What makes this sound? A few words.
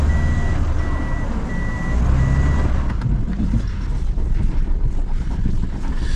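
reversing beeper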